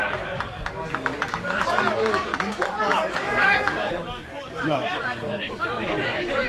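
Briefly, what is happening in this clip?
Indistinct voices of football players and spectators calling out and chattering around the pitch, none of the words clear.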